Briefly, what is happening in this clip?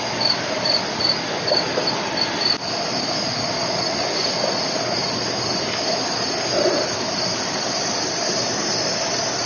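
Insects calling in a steady high-pitched drone.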